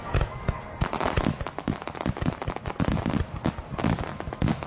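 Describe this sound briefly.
Starmine fireworks barrage: shells bursting in rapid, overlapping bangs.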